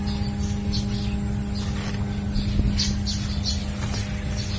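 Insects calling steadily with a high-pitched drone and faint, rapidly repeated chirps, over a low steady hum.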